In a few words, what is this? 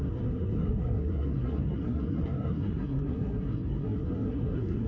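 jet engine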